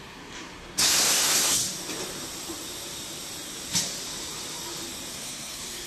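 Pneumatic air valves and cylinders of a high-frequency PVC blister sealing machine venting compressed air. A loud hiss lasts just under a second about half a second in, then a softer steady hiss, a short click about three and a half seconds in, and a second short loud blast of air near the end.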